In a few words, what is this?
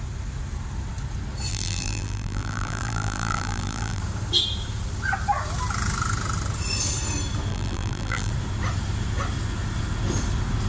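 train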